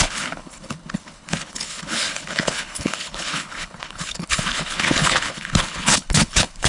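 Rustling and scraping of a nylon hiking backpack as it is closed up and its straps and buckles handled, with a quick run of sharp scraping clicks about five and a half seconds in.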